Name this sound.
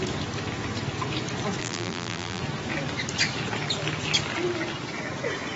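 monkey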